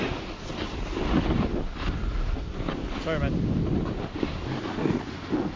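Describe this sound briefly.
Wind buffeting the camera's microphone while snowboarding downhill, mixed with the board's edge scraping over snow, swelling louder in several surges through the turns.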